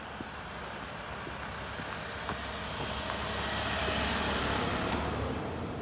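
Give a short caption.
A Hyundai minivan driving past on a narrow asphalt road.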